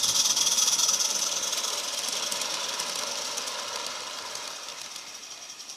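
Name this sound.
steam locomotive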